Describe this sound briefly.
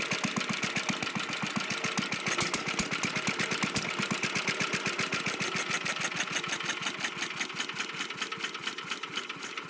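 1935 McCormick-Deering LA single-cylinder stationary engine running at a steady speed with a quick, even beat.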